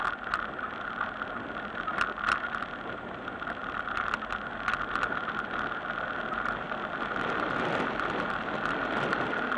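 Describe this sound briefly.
A vehicle running steadily along a rough, narrow road, with scattered clicks and knocks as it goes over bumps.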